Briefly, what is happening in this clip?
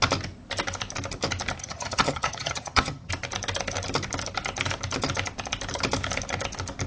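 Continuous typing on an NMB RT-8255C+ keyboard with clicky Hi-Tek Space Invaders switches: a fast stream of soft, high-pitched clicks from the switches' plastic click mechanism, broken by a few brief pauses.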